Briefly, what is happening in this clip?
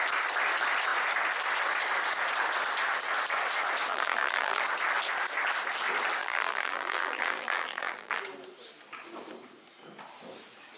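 Audience applauding.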